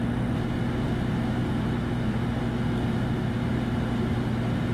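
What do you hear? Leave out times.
Shinco 8,000 BTU portable air conditioner running on high with its compressor on: a steady rush of blown air over a low hum.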